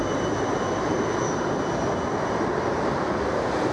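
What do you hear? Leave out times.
Siemens Combino Supra low-floor trams running past close by on street track: steady rolling noise of steel wheels on rail.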